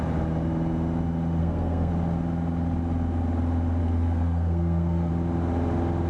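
Piper Warrior's four-cylinder piston engine running steadily at full power on the takeoff roll of a touch-and-go, a strong low drone with several steady tones above it.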